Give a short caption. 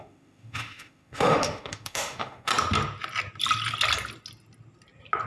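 Clear plastic bags crinkling in short, irregular bursts as curry is handled and tipped into an aluminium pot, with some liquid splashing and dripping.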